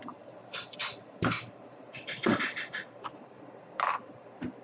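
Handling noise from a spool of solder wire being pulled from and set down on a workbench: a string of short clicks and rustles, loudest about two and a half seconds in.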